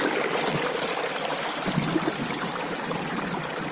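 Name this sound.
stream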